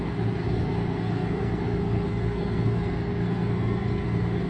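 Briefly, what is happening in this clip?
Ford F-750 Super Duty truck's engine running at a steady idle.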